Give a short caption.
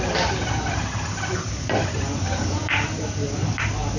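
Carom billiard balls clicking.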